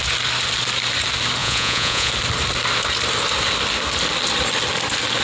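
Steady rain falling, with a dense crackle of separate drops ticking sharply over the hiss.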